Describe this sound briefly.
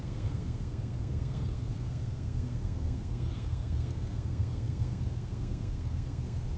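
Steady low background rumble, with only faint, scattered sounds above it.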